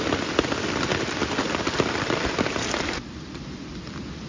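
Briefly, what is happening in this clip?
Heavy rain falling on a tarp and a wooden deck, with water streaming off the tarp's edge.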